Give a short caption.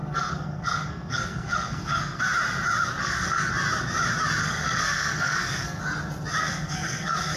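Animal calls repeated rapidly and without a break, over a steady low hum.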